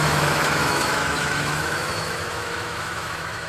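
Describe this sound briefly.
Two vintage two-stroke snowmobiles, a Polaris Mustang and an Arctic Cat Enticer weak on one cylinder, accelerating hard in a drag race. Their engine note fades as they pull away.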